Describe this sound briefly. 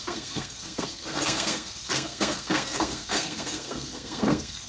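Irregular rustling and scraping of baking utensils being handled, with a run of short sharp strokes.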